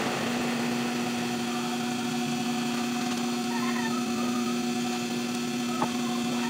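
Steady low electrical hum in a machine shop, with a few faint chirps around the middle and a single short click about five and a half seconds in.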